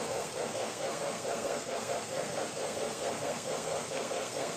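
Steam locomotive chuffing at a quick, even beat, with a steady hiss of steam.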